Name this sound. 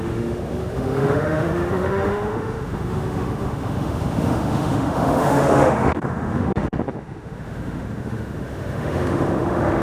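motorcycle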